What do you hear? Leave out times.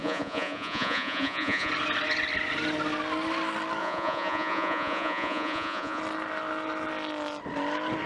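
BMW drifting in circles: the engine is held at high revs while the rear tyres spin and squeal, the revs dipping briefly and climbing back several times.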